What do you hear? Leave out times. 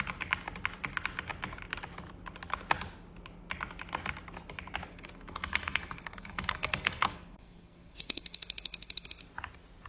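Fast typing on a GK61 mechanical keyboard with Gateron optical red linear switches: a rapid, continuous run of key clacks.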